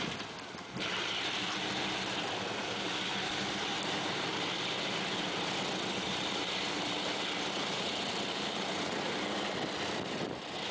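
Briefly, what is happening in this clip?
A Boeing B-17's Wright R-1820 Cyclone nine-cylinder radial engines being started and running at idle.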